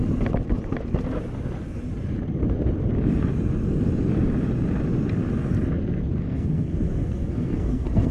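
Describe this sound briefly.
Wind buffeting the microphone and mountain bike tyres rumbling over packed dirt singletrack on a fast descent, with scattered light clicks.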